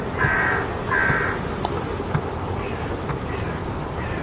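A bird calling outdoors: a few harsh calls in quick succession in the first second and a half, then three fainter short falling calls, over a faint steady hum.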